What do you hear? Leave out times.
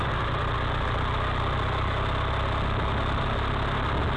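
Loud, steady engine and wind noise while riding a motorcycle uphill, heard through a camera microphone close to the vehicle.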